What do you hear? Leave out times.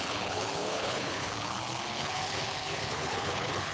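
Several demolition derby cars' engines revving hard together, their pitches rising and falling over and over as the cars accelerate, back up and ram one another.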